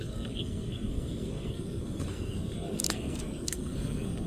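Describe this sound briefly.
Outdoor ambience: small birds calling with many short chirps that rise and fall, over a steady high-pitched whine and a low rumble of wind or water.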